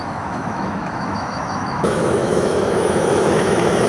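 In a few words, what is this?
gas torch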